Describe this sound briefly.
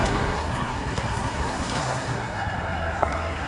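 Street ambience.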